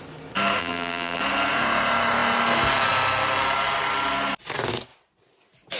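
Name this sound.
car polisher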